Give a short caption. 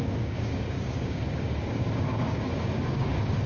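Cummins ISL9 inline-six diesel engine of a 2012 NABI 40-foot transit bus, heard from inside the cabin, running steadily with a deep rumble.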